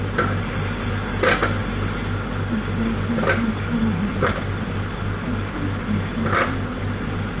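Fresh red chillies dropped by hand into a plastic blender jug, giving five light, irregular taps over a steady low hum.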